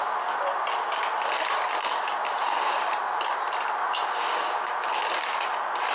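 Plastic snack bag of in-shell sunflower seeds crinkling and crackling as it is tipped and handled, with seeds rattling out into a hand, in quick irregular clicks over a steady background hiss.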